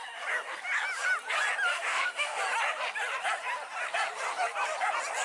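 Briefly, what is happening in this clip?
A pack of hunting dogs yelping and baying all at once in a dense, continuous chorus of overlapping high calls.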